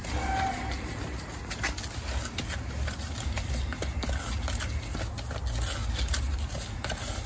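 A metal spoon stirring milled black powder in a plastic mixing cup, giving irregular light clicks and scrapes over a low rumble. The powder is being worked with a few drops of water until it stops raising dust.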